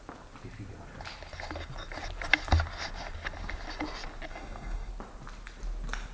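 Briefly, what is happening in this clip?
Footsteps and scuffing as people walk down a hard corridor floor scattered with debris.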